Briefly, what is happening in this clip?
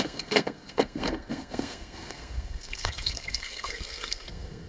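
Knocks and clicks of a portable gas camping stove being set down and its grate fitted.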